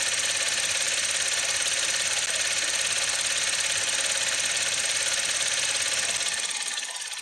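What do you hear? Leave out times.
Supercharged engine of a stage 1 tuned 2016 Audi S4 with an aftermarket intake, recorded from under the engine and cleaned up with noise reduction.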